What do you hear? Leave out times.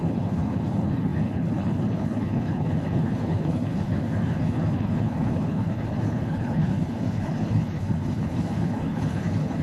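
Steady low rumble of a car driving alongside a double-stack intermodal freight train, heard from inside the car: road noise mixed with the rolling of the train's stacked container cars.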